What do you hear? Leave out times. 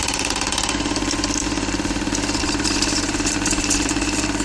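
Old film projector running.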